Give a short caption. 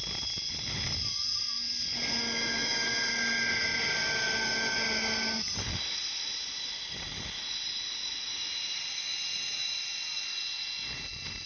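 Zipline trolley's pulley wheels running along the steel cable: a high whine with several tones that slowly shift in pitch, over a hiss of rushing air.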